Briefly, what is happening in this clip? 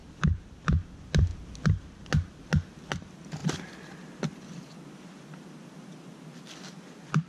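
Sharp wooden knocks from sticks of firewood being struck.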